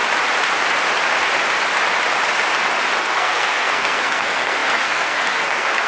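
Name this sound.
applause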